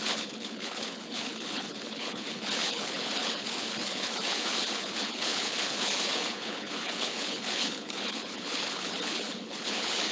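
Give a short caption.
Heavy downpour hitting a car's windshield and roof, heard from inside the car: a steady dense hiss that swells and eases.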